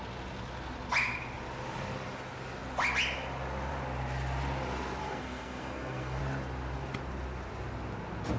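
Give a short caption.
Steady low street rumble, like traffic going by, with a few short sharp clicks or knocks spread through it.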